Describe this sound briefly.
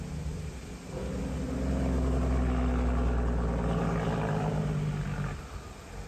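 Highway traffic going by.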